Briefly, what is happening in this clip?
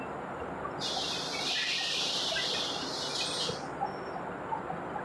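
Metalworking machine tool running with a steady noise and scattered small ticks.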